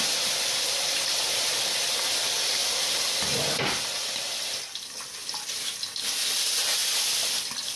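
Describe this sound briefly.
Kitchen tap running into a sink while things are rinsed and handled, with a few sharp clatters of dishes in the sink.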